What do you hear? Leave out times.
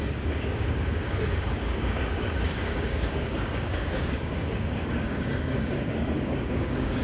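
A long freight train of covered hoppers, tank cars and open hoppers rolling past close by, its steel wheels making a steady, loud rumble on the rails.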